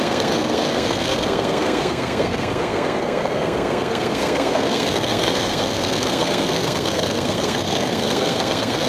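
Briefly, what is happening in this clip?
Steady wind rush over a helmet-mounted camera at road speed, with the engine of a 2007 Kawasaki Ninja 250 running underneath.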